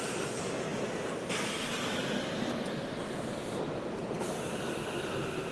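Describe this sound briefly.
SEPTA Silverliner V electric multiple-unit commuter train departing and rolling past.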